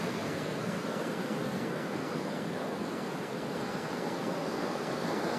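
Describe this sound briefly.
Ocean surf breaking and washing up on a sandy beach, a steady rushing noise.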